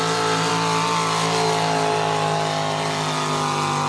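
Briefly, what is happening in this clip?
Econo Rod pulling tractor's engine at high revs, pulling hard against a weight-transfer sled.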